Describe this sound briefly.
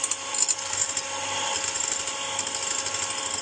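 Electric hand mixer whipping egg whites into meringue, its motor running steadily.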